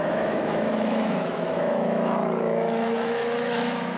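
Motorcycle engine running, its pitch rising and falling as it revs.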